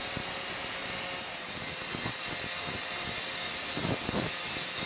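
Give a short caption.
After a few short scrapes, an angle grinder with an abrasive disc starts up suddenly and grinds a rusty steel knife blade with a steady, harsh noise.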